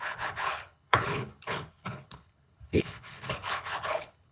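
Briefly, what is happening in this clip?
Chef's knife slicing raw chicken breast on a wooden cutting board: short runs of rasping strokes as the blade draws through the meat, with a few sharp knocks of the blade on the board.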